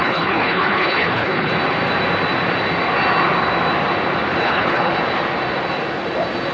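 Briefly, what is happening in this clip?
Boeing 767-300ER jet engines running at low taxi power: a steady jet hum with a thin, high, even whine on top.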